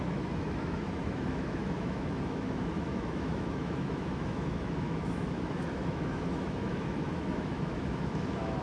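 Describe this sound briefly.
Steady background din of a busy indoor shopping mall: a constant low rumble of hubbub, with no clear voices or events standing out.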